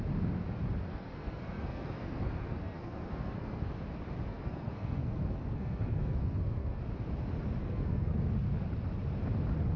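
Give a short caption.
Wind buffeting the camera microphone: a steady low rumble of rushing air that swells and eases gently.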